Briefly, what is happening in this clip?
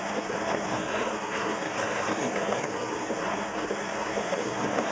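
Freight train of covered hopper cars rolling past at a grade crossing: a steady rumble and clatter of wheels on rail.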